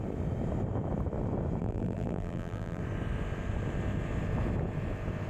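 Motorcycle engine running under way, with wind rushing over the microphone as it rides.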